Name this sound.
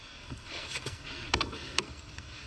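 hammer and chisel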